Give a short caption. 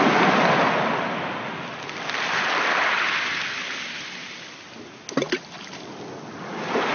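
Small waves washing up a pebble beach in three slow surges of surf, each rising and fading away.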